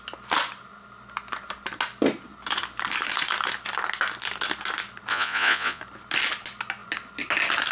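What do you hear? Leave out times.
Plastic shrink wrap on a two-pack of deodorant sticks crackling and snapping as hands work it loose and peel it off.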